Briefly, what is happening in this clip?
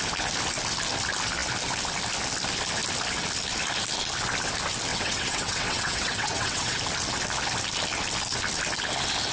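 Steady rain falling on trees and wet ground, an even hiss dotted with many small, close drop ticks.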